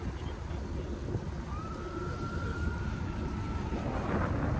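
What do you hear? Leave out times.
Wind buffeting the microphone over a steady low rumble.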